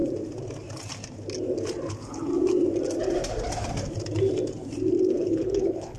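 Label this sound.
pigeon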